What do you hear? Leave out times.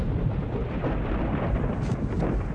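Storm sound: low rolling thunder rumbling.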